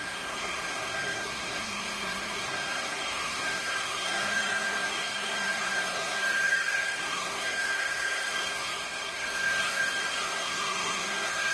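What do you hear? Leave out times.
Holz-Her edge bander running.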